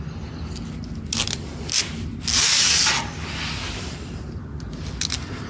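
Thin steel wire rope handled and threaded through a small metal cable lock: a few light clicks and a short scraping rustle about halfway through.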